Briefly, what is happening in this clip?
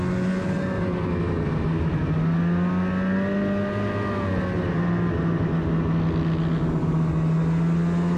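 Snowmobile engine running under way, a steady drone whose pitch rises and falls a few times as the throttle is worked.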